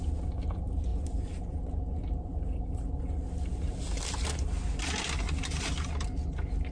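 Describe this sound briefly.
Paper napkin and burger wrapper being handled.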